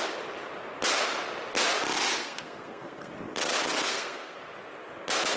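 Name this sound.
firework cake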